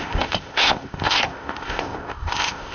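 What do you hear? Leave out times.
Close handling noise from a hunter lying in snow: clothing and gear rustling, with scattered clicks from the rifle resting on the pack.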